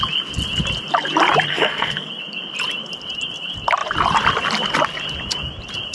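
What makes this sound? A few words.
canoe paddle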